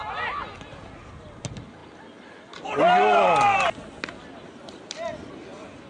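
Players' voices shouting across an open football pitch, with a sharp knock of a ball being struck about one and a half seconds in. About two and a half seconds in comes one loud man's yell lasting about a second, rising then falling in pitch: a goal-celebration shout.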